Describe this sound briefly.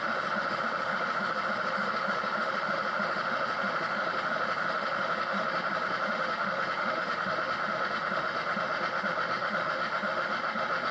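MTH Protosound 3 steam sounds from a large-scale Hudson locomotive, chuffing in time with the wheels as it slows from high speed to a stop on rollers.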